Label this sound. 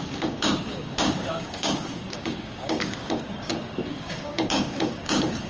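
cricket ball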